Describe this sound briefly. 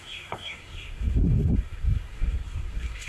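Plastic indicator lamp being worked into its bumper recess by hand: faint clicks and squeaks.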